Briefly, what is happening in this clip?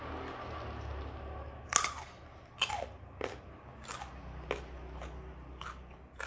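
Close-miked chewing of raw jengkol (dogfruit) dipped in sambal terasi.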